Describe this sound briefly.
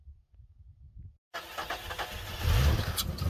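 1992 Jeep Comanche engine cranked and catching on gasoline poured straight into the intake, since it has no working fuel tank.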